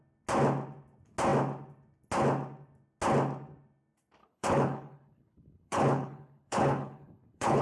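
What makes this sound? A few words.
rifle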